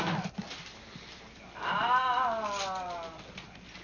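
A young girl's long, drawn-out exclamation about two seconds in, sliding slowly down in pitch, as she unwraps a boxed doll. It is preceded by a brief rustle of wrapping paper at the start.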